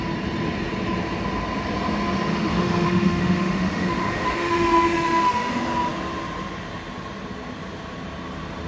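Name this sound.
electric train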